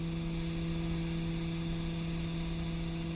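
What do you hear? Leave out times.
Short SC.7 Skyvan's twin turboprop engines and propellers in cruise, a loud steady drone with a strong low hum heard inside the cockpit.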